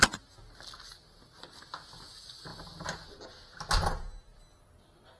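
Handling knocks from an FPV drone being picked up and set down on a hard floor. Two sharp clicks come about a third of half a second in, then a few soft bumps, then a louder knock with a low thump about three and a half seconds in as it comes to rest. The motors are not running.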